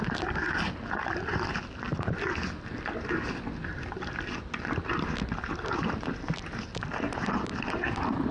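A young pony biting and crunching apple pieces taken from a hand, with many sharp, irregular crunches and chewing sounds.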